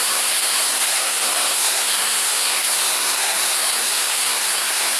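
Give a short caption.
Shallow rocky mountain stream rushing over stones in small rapids: a steady, unbroken rush of water.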